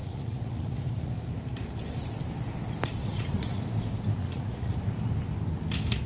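Manual ripper-style digging fork being worked in garden soil: a few sharp clicks and clanks from the tool's metal frame and tines, over a steady low rumble.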